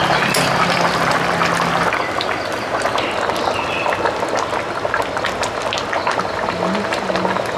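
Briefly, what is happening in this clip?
A pot of lentil, rice and bamboo-shoot broth boiling hard in an aluminium pan: a steady bubbling hiss with a few sharp clicks.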